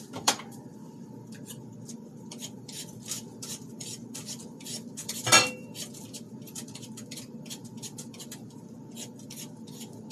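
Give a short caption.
Potatoes being peeled by hand: a steady run of short, quick scraping strokes, with a few sharper knocks.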